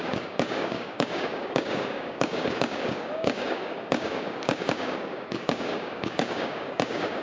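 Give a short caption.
Fireworks display.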